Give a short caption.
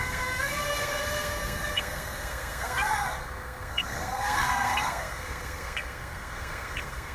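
A small homebuilt quadcopter's motors and propellers whining in flight. The pitch steps and swoops up and down as the throttle changes.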